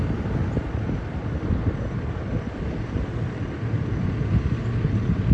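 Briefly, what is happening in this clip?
2010 HME/Ferrara fire engine's diesel engine running at low speed as the rig pulls slowly out, a steady low rumble.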